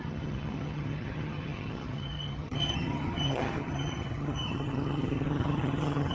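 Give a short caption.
Street traffic outside a market, with motorcycle engines running.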